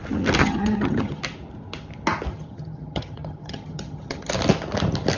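Plastic bag of grated cheese crinkling as it is handled and shaken out over a baking dish, in irregular bursts of crackling that get busier near the end.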